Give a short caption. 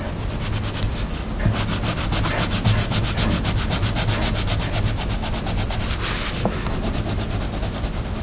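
An Arteza coloured pencil shading on paper: a continuous, quiet scratching of quick back-and-forth strokes as the green pencil layers colour into a background, with a few brief clicks now and then.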